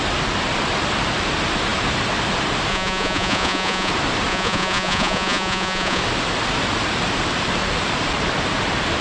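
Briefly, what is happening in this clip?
Waterfall pouring steadily into a rocky pool, a dense even rush of water.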